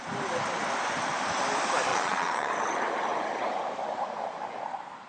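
Road traffic noise: a steady rushing hiss of a vehicle going by on the street, fading near the end.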